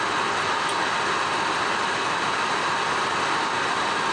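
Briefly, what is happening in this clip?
Steady cabin noise inside an Airbus A380 on approach to land: a constant rush of airflow and engine hum.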